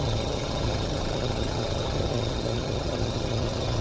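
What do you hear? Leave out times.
Ural Gear Up sidecar motorcycle's air-cooled boxer twin running steadily at road speed.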